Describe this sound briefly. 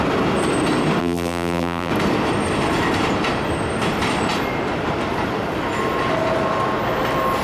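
New York City Subway R188 train on the 7 line pulling out of an elevated station, its wheels clacking over the rail joints and a steady high whine coming and going as it moves off.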